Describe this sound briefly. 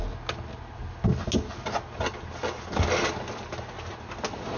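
Cardboard boxes being shifted and lifted: a few scattered knocks and thumps.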